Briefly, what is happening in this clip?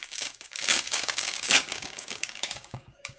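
Plastic wrappers of trading-card packs crinkling as the packs are ripped open by hand and the cards pulled out. It comes in three stretches of crackling with short pauses between.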